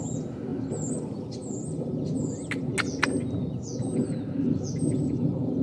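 A small bird chirping over and over, short high falling chirps about once or twice a second, over a steady low background rumble. Two or three sharp clicks come about three seconds in.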